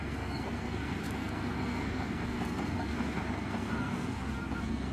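Diesel engines of heavy earthmoving machinery running steadily, with a faint repeated beep starting about three and a half seconds in.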